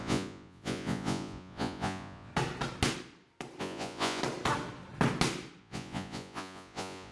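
Boxing gloves smacking into focus pads in fast combinations: sharp cracks in quick runs of two to four, with short pauses between, a longer one a little before halfway.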